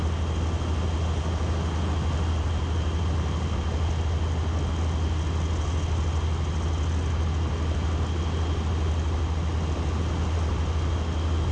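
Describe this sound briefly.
Microlight trike in cruise flight: its engine and pusher propeller running steadily, a loud low drone with a faint high whine, mixed with air rushing past the open seat.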